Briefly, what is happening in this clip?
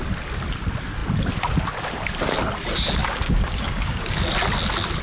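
Wind buffeting the microphone in an uneven low rumble, over the wash of small waves on a rocky shore, with a few short sharp sounds.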